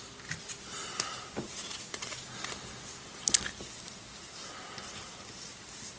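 Topps baseball cards being slid through one at a time by hand: faint papery rustles and light clicks of card stock, with one sharper click about three seconds in.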